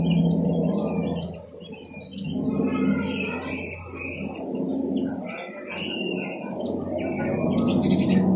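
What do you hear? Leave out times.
Small birds chirping in short, repeated high notes throughout.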